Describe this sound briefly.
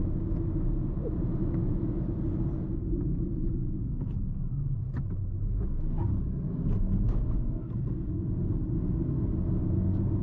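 2010 Fiat Panda's 1.1-litre four-cylinder petrol engine pulling at steady autobahn speed, a low drone of engine, tyres and wind with an occasional sharp click.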